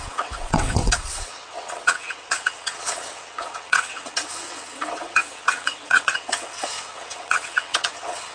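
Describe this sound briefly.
Stripped finish being scraped and scrubbed off a teak veneer top, softened by paint stripper: irregular scraping strokes and small clicks of the scraper.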